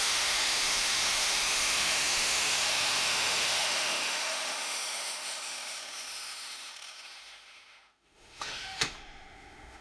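Evolution R185SMS sliding mitre saw running through a PVC plastic pipe, then the trigger released and the motor and blade spinning down with a falling whine until they stop. A single sharp knock follows about a second later.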